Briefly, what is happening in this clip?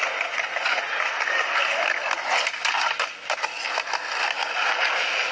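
Thin, hissy street noise from camcorder tape playback.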